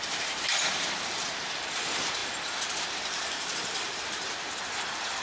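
Covered hopper freight cars rolling past on the rails, a steady rolling noise of wheels on track, with one sharp metallic clank a little under half a second in.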